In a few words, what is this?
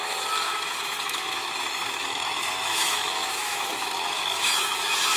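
tractor engine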